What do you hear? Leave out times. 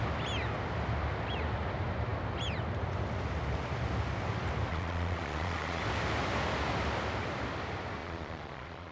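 Waves and surf washing on a shore, a steady rushing noise that swells and eases, with a few faint, short, high bird calls here and there.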